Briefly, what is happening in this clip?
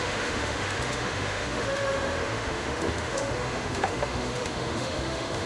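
Steady background hum with a few light clicks and taps from handling a plastic PVC pipe elbow and the cement can.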